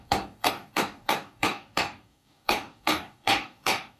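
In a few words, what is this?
hammer on anvil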